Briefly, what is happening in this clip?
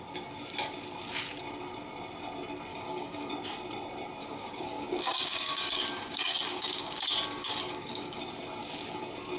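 Water at a rolling boil bubbling steadily in a stainless steel saucepan, with long metal chopsticks clinking and scraping against the pan as pieces of mirugai clam are blanched.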